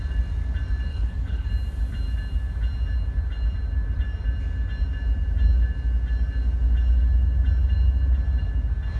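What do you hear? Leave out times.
CSX GE Evolution-series (GEVO) diesel locomotive running close by.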